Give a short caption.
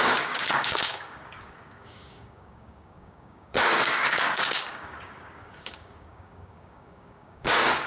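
Henry Classic lever-action .22 rifle firing .22 Long Rifle rounds.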